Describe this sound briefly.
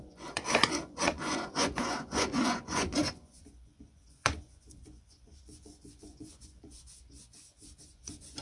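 A steel spanner and the rusty steel parts of an old clay-pigeon trap's throwing arm clinking and scraping on a wooden workbench as a nut is undone and the arm taken apart.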